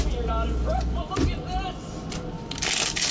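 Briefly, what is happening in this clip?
Foil wrapper of a Bowman Draft jumbo pack of baseball cards being torn open and crinkled by hand.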